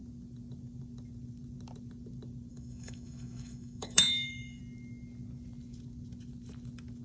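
Steel dental hand instruments clinking once, with a short metallic ring, as they are handled about halfway through. Faint light taps and a steady low hum run underneath.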